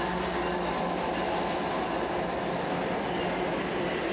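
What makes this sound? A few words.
freight train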